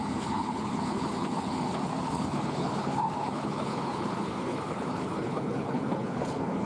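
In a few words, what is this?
diesel train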